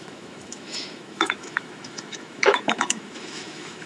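A few light plastic clicks and taps, scattered, with a small cluster about three seconds in: a clear plastic ball ornament being handled and set upside down on a small plastic cup so its polycrylic coating can drain.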